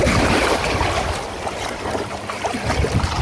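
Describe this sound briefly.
Wind buffeting the microphone over small waves washing onto the sand.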